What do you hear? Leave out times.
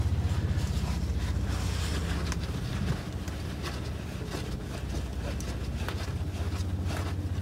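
Gloved hand twisting off a spin-on oil filter on an International S1900 truck engine: light scraping and rustling with scattered small clicks, over a faint steady low hum.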